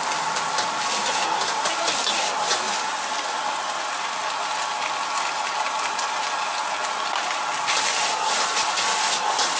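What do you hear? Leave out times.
Shrimp fried rice sizzling in a wok as a metal ladle stirs and scrapes it.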